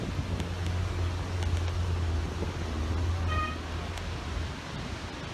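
A vehicle engine running with a steady low drone and road noise. A short horn toot sounds about three seconds in.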